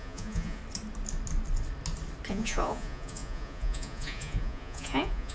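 Computer keyboard being typed on: irregular key clicks.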